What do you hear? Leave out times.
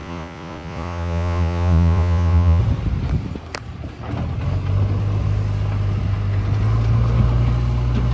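JCB 3DX backhoe loader's four-cylinder diesel engine working, revving up and dropping back again several times.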